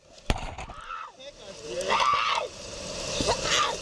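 A young girl crying out and wailing in several high-pitched cries during a struggle, with a sharp knock about half a second in.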